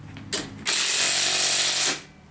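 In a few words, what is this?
impact driver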